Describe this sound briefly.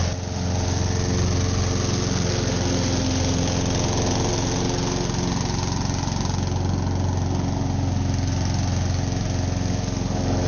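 Gas lawn mower being restarted: a few short knocks.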